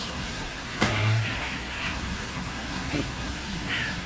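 Bundles of yardlong beans rustling as they are gathered up and lifted from the floor, with one sudden thump about a second in over a steady low hum.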